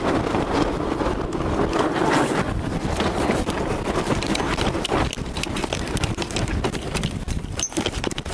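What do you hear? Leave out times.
Wind buffeting the microphone over water rushing along a sailboat's hull, with sailcloth rustling as a sail is gathered in by hand.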